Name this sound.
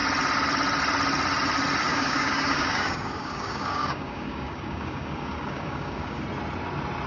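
Forstner bit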